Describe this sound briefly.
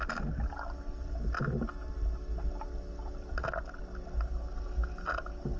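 Underwater sound of a diver moving through water: a steady low rumble of water against the camera.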